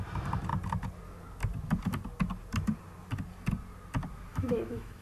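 Typing on a computer keyboard: irregular runs of key clicks with short pauses between words.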